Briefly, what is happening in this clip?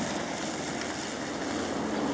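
Road traffic passing.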